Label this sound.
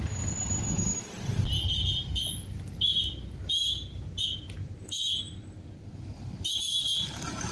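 police whistle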